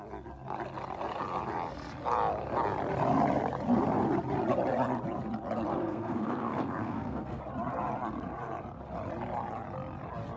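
Lions snarling and roaring in a fight. The noise builds about half a second in and is loudest a few seconds later.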